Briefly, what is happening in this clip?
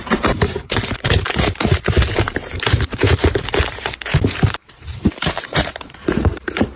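Handling of plastic-wrapped tissue and wet-wipe packs, crinkling and thudding as they are set down, with plastic storage drawers clicking and phone cases clacking into plastic bins. The sound is a close, busy run of crinkles, taps and knocks.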